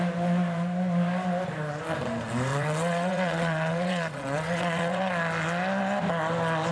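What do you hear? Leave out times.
Rock bouncer buggy's engine revving hard under load as it climbs a rocky hill, held at high revs with brief dips and surges of the throttle.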